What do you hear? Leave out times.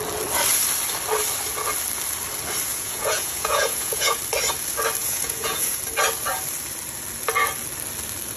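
Eggs sizzling in a hot skillet while a wire whisk stirs and scrambles them, the whisk tapping and scraping on the pan at irregular intervals.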